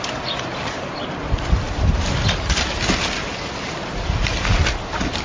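Hand secateurs snipping grapevine stems, with a few short sharp clicks, and the vine's leaves rustling as the cut piece is pulled away.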